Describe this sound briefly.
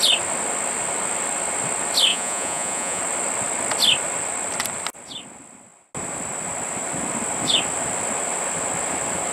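Insects trilling steadily on one high note.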